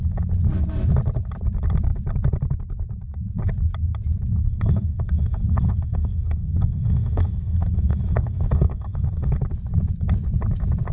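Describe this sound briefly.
Vehicle driving fast over a rough dirt road, heard from inside the cab: a loud, steady low rumble of tyres and engine with constant quick knocks and rattles from the bumpy track.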